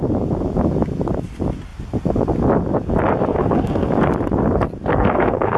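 Wind buffeting the camera microphone: a low, noisy rumble that swells and drops in irregular gusts.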